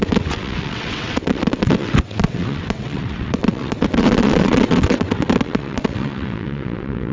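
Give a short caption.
Daytime fireworks display.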